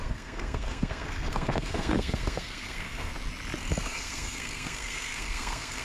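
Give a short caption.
Mountain bike rolling over a dirt singletrack trail, heard from a handlebar-mounted camera: a steady rumble of tyres and wind on the microphone, with frequent short knocks and rattles from the bike jolting over bumps.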